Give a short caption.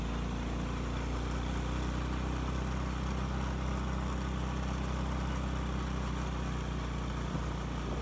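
Small motorcycle engine running steadily while riding along a concrete road.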